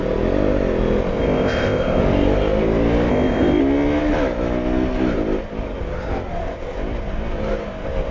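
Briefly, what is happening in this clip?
Sport motorcycle engine at speed, its pitch climbing and dropping again and again as the rider opens the throttle, shifts and eases off, with wind noise over the microphone.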